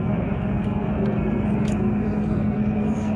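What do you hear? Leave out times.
Cabin noise inside a moving road vehicle: a steady low rumble of engine and tyres, with an engine hum that slowly rises a little in pitch. A few faint light ticks and rattles are heard over it.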